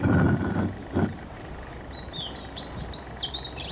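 Two short handling noises, the first louder, as a hand works at the base of a homemade fish smoker around its air inlet. Then a small songbird sings a quick phrase of high chirps and falling whistles over the last two seconds.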